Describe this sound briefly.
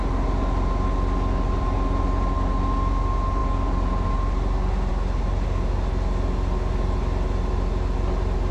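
Truck's diesel engine running to drive the loader crane's hydraulics, with a steady whine from the hydraulic system and a few sharp knocks as the crane moves a rack.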